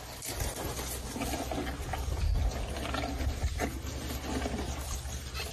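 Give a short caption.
An African elephant feeding, chewing and crunching bark and twigs in its mouth: faint scattered crunches and snaps.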